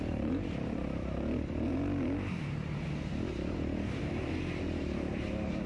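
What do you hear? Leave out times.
Suzuki RM-Z250 four-stroke single-cylinder dirt bike engine under racing load, its pitch rising and falling over and over as the throttle is worked.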